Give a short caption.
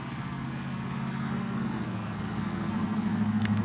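A MARC commuter train approaching.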